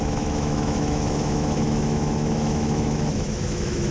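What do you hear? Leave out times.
KTM 890 parallel-twin engine of a racing sidecar outfit running hard at speed, heard onboard with air rushing past the camera.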